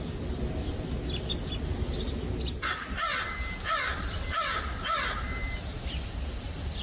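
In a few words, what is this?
crow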